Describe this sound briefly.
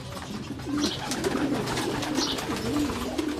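A loft of racing pigeons cooing continuously in overlapping low, warbling coos.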